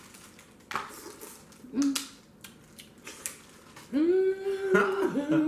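Crab-leg shells cracking and snapping in the hands, a few sharp cracks spread over the first few seconds. Then a held, hummed "mmm" of enjoyment, twice, near the end.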